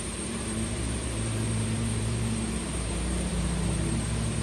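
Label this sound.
rumble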